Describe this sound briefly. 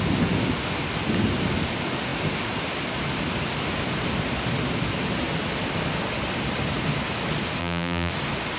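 Steady rain falling.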